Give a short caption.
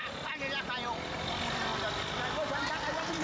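People talking back and forth.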